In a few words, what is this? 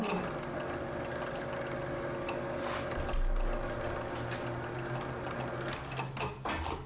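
lathe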